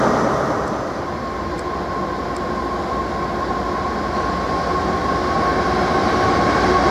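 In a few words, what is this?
freight train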